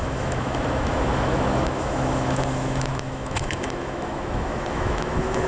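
Outdoor city ambience: a steady low rumble of distant road traffic, with a steady engine hum in the first few seconds and a few light clicks around the middle.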